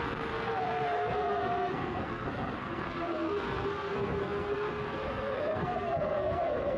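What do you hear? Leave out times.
Veteran Lynx electric unicycle being ridden: a thin hub-motor whine that glides up and down in pitch as the speed changes, over steady rushing noise from the ride.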